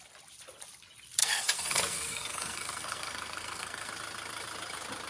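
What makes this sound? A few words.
tractor engine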